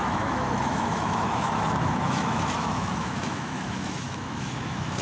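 Steady traffic noise with a low engine hum.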